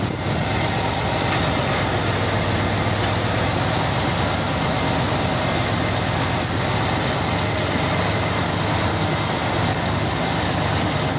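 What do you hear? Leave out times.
Heavy diesel earthmoving equipment running steadily under load, a deep continuous engine drone.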